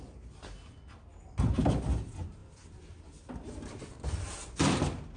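Two short scraping, rubbing handling noises, the first about one and a half seconds in and the second near the end, with fainter shuffling between them.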